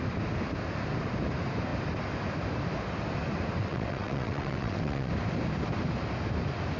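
Sea surf washing in on a flat sandy beach, a steady rushing noise, with wind buffeting the microphone.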